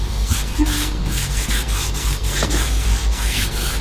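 A cloth rag rubbed back and forth over paper stretched on a wooden board, wiping paint across the sheet in quick, even strokes, about three a second.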